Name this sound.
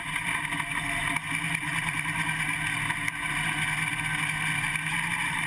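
race car engine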